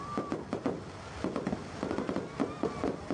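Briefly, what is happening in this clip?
Aerial fireworks going off.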